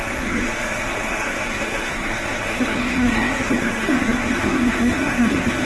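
Anet A8 3D printer printing: its stepper motors whine in short, shifting tones as the print head traces the first layer, over a steady hiss from its cooling fans. The motor tones come more often from about halfway in.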